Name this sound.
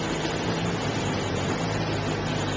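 truck engine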